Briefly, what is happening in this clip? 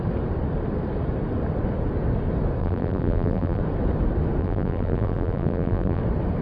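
Gentle ocean surf.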